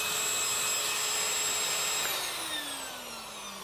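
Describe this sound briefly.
Hitachi CV-790 Powerhouse vacuum cleaner motor running noisily with its bagless dust compartment removed.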